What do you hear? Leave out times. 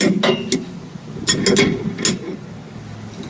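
Sharp metal clicks and clinks as an adjustable crescent wrench is fitted onto the hex of a CNG high-pressure fuel filter housing, a handful of irregular strikes with short pauses between them.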